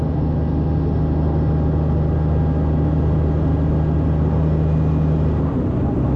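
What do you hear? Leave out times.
Kenworth C509 heavy-haul truck's diesel engine running steadily under load.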